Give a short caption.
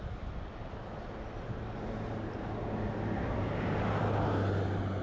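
A motor vehicle passing on the road.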